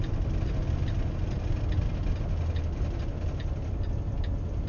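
Kenworth T680 semi truck driving at speed, heard from inside the cab: a steady low drone of diesel engine and road noise.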